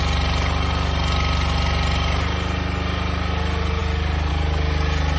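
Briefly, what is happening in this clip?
DW12-1 mini excavator's small engine running steadily while the machine digs and swings its boom, with slight swells in loudness as the hydraulics take load.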